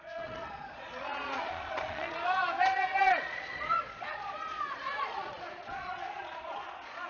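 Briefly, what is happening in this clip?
Voices shouting during a kickboxing bout, most likely cornermen and spectators, with sharp thuds of gloves and kicks landing between the shouts.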